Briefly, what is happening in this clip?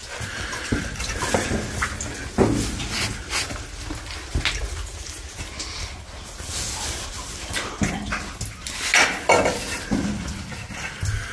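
Boots splashing and squelching through shallow muddy water and knocking on loose wet rock, as irregular steps, splashes and clatters inside a narrow mine tunnel.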